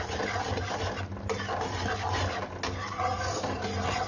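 Metal spatula stirring and scraping around a kadhai of boiling sugar syrup, over the fine crackle of the bubbling syrup, with two brief pauses between strokes. The sugar has melted and the syrup is being boiled on for about a minute.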